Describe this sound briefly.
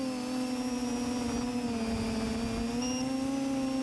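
TBS Discovery quadcopter's four brushless motors and propellers buzzing steadily, heard from the GoPro on its frame.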